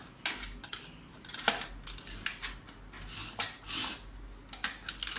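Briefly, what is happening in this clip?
Sharp plastic clicks and snaps of the HP LaserJet P1102's housing covers being unclipped and handled, irregular knocks scattered throughout.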